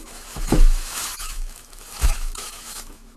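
Plastic shrink-wrap being torn and crinkled off a sealed trading-card box, in three rustling bursts: at the start, about half a second in, and near two and a half seconds in, then fading.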